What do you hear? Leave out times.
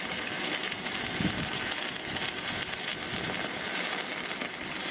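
Stick (arc) welding with a 3.2 mm rod at about 110 amps, weaving a pad weld across rust holes in 4 mm steel boat plate: the steady crackling sizzle of the arc.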